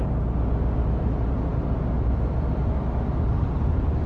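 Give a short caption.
Steady low drone of heavy engines running at idle, without change.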